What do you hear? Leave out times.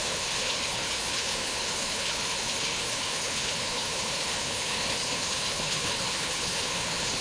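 Small waterfall cascading over rock ledges: a steady, even rush of falling water.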